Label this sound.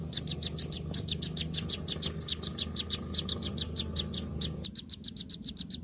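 nestling bird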